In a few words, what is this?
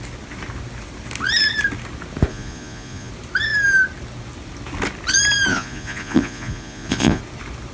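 kitten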